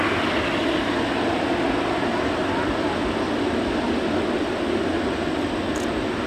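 Boeing 787-10's turbofan engines running at taxi power as the airliner rolls slowly along the taxiway: a steady, even rushing hum.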